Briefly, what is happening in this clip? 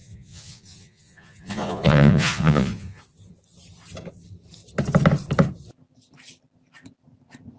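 Handling sounds on a wooden board.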